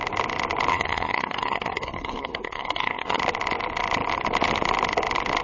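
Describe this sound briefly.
Wind noise and road noise on a bike-mounted camera as a mountain bike rolls along, with many small knocks and rattles from the tyres and frame going over rough concrete and loose gravel.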